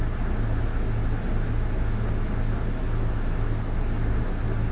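Air conditioner running steadily: an even rushing of air over a low, constant motor hum.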